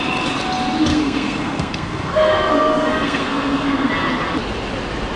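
Busy railway station ambience with a voice heard over it, clearest from about two and a half to four and a half seconds in.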